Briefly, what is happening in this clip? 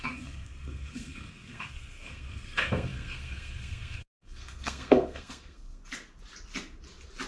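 Hands kneading wet bread dough in a large metal basin: irregular squelching and slapping, with a few louder knocks.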